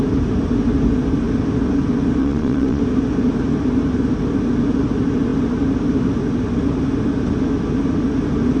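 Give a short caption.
Steady low rumble inside a car's cabin, even throughout with no gusts or separate impacts.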